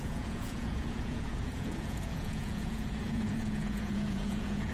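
Steady low rumble of a motor vehicle engine running, with a steady droning tone coming in about one and a half seconds in.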